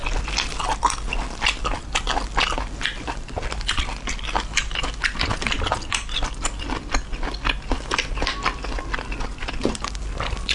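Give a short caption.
Close-up eating sounds of a person biting and chewing cooked river snail meat, with frequent sharp clicks and wet smacks throughout.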